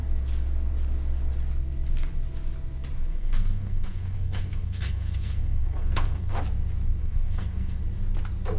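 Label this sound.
rumble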